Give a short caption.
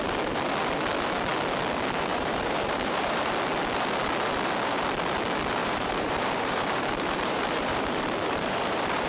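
Steady, loud rushing noise with no tone, rhythm or change, heard on the onboard audio feed of an FPV model plane in flight.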